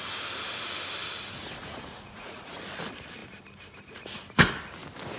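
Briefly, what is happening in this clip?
Air hissing out of an inflatable camping pillow's valve as it is pressed flat, in two long rushes, with fabric rustling.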